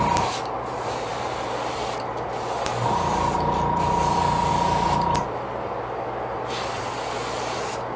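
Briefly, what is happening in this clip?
Airbrush hissing as it sprays paint in short passes, with brief breaks between them.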